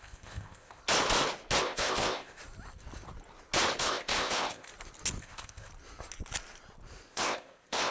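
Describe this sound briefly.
Handgun shots fired in quick strings of three or four.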